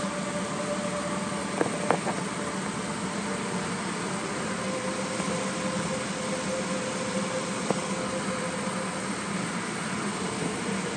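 Steady mechanical hum heard from inside a car's cabin, with a couple of faint clicks about one and a half seconds in.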